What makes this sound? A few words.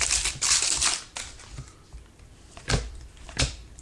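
card pack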